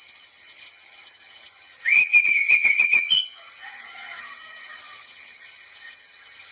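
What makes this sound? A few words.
thrush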